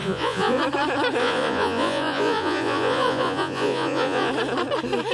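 Several voices laughing and snickering at once, dense and continuous, over steady low background tones.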